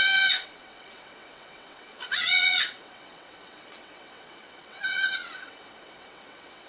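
A goat kid bleating three times, each bleat well under a second long; the third is noticeably quieter than the first two.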